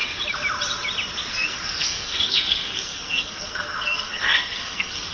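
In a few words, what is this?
birds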